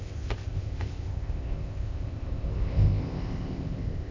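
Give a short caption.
Scania R tractor unit's diesel engine running at a standstill, heard from inside the cab as a steady low hum.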